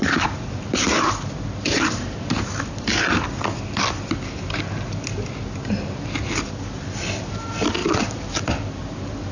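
A spoon stirring and squelching through thick wet clay paste in a bowl, with irregular wet, gritty strokes about once a second at first. The strokes then thin to faint clicks, with another short burst of strokes a little after 8 seconds.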